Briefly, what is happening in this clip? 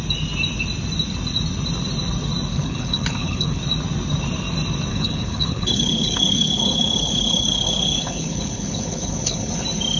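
Crickets chirping in short high trills, with a steady insect whine above them, over a constant low rumble.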